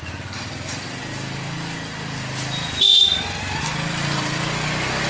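Motorcycle engine running steadily in a street, with one short sharp high-pitched sound a little past halfway.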